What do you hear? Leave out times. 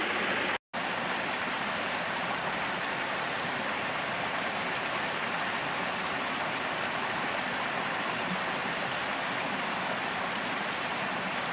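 Mountain stream running over rocks and small cascades, a steady rush of water.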